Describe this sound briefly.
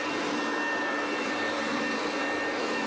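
Electric floor edger running steadily, its sanding disc grinding down a high seam in plywood underlayment, with a high motor whine over the sanding noise.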